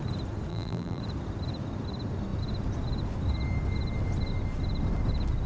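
A cricket chirping steadily, about two chirps a second, each a quick triple pulse, over a low rumble that grows a little louder about halfway through.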